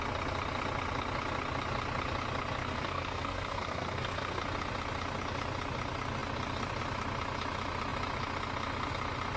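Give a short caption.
Scania Omniexpress coach's diesel engine idling steadily, heard close up at the open engine bay, with an even rapid pulse and light diesel clatter.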